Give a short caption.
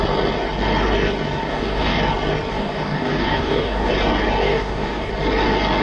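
Steady receiver noise, a hiss with small swells, from a single-tube 6J1 shortwave SDR receiver with no antenna connected, heard through the software's audio output. The input variable capacitor is being turned for the strongest noise, the sign that the front end is peaked on the wanted frequency.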